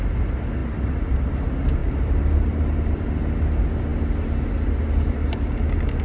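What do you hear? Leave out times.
Steady low rumble of road and engine noise inside the cabin of a moving car.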